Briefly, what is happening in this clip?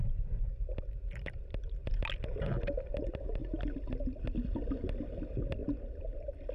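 Water heard through a GoPro's waterproof housing.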